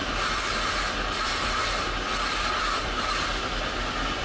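Quartz crystal sphere ground by hand on a spinning wet grinding dish: a steady gritty hiss of stone on abrasive over the hum of the machine, with a faint pulse about once a second. It eases a little after about three seconds, as the stone comes off the dish.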